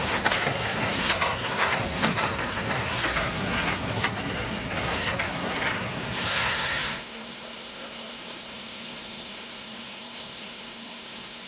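Prussian T11 steam tank locomotive hissing steam, with scattered knocks and a louder burst of hiss about six and a half seconds in. Then the sound cuts off abruptly to a steady low hum.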